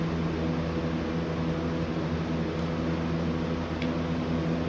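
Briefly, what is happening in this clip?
Steady mechanical hum of a fan or appliance in a small room, with a few fixed tones over a whirring noise.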